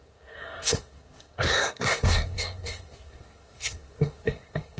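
Pokémon trading cards handled in the hands: scattered soft clicks and taps as cards are slid and flipped through the stack, with a small cluster of louder snaps about one and a half seconds in and lighter ticks near the end.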